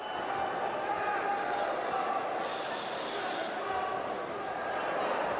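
Boxing arena ambience: many voices of a crowd chattering and calling out in a large hall, with a brief hiss about two and a half seconds in.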